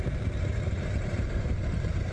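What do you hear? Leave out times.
Harley-Davidson Shovelhead V-twin engine running steadily as the motorcycle cruises along the road, heard from the handlebars.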